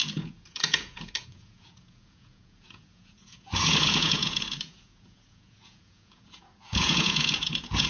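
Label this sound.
sewing machine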